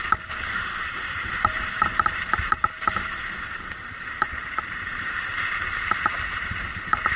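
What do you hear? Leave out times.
Tyres rolling over a snowy, rutted track.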